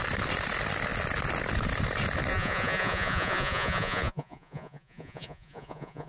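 Nordic touring skate blades gliding and scraping over lake ice close by, a dense hiss full of small crackles. It cuts off about four seconds in, leaving faint scattered ticks.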